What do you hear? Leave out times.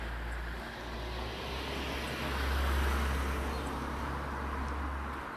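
A car passing on the street.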